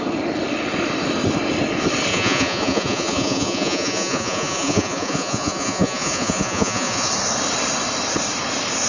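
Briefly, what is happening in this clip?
Radio-controlled scale Hughes 500 model helicopter spooling up on the ground as its main rotor comes up to speed.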